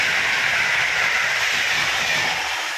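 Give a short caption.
PKP Intercity passenger train hauled by an EU160 Griffin electric locomotive, approaching and passing at speed.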